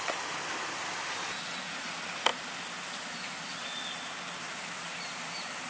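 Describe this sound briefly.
Riverside ambience: a steady rushing hiss of running water with a few short, high bird chirps scattered through it and some faint clicks.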